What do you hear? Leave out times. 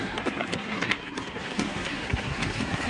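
Bicycle tyres rolling over a loose gravel road: a steady crunching crackle of small stones, with wind rumbling on the microphone.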